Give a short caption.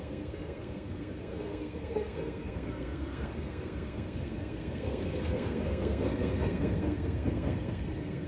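CSX freight cars rolling steadily past at a grade crossing: a continuous low rumble of steel wheels on rail, with clickety-clack rattling that swells and eases as the cars go by.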